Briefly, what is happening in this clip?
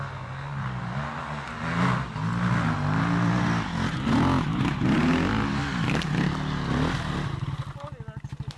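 KTM enduro motorcycle engine revving hard as the bike climbs a trail toward the listener, growing louder with the pitch rising and falling between throttle blips.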